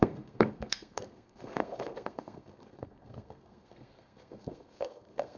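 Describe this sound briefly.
Chinon CX II 35mm SLR camera being worked by hand: a long series of sharp mechanical clicks, snaps and rattles.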